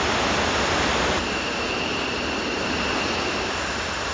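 Jet aircraft engines running: a steady rush of noise with a thin high whine, which stands out more from about one and a half seconds in.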